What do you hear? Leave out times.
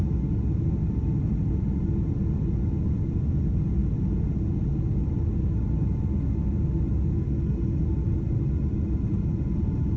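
Boeing 777-300ER's GE90-115B turbofan engines heard inside the cabin as a loud, steady low rumble, with a faint steady whine above it, while the plane moves along the ground.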